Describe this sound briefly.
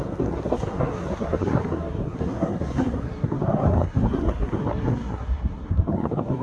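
Mini ultralight trike's Briggs & Stratton engine and propeller running at a steady pitch.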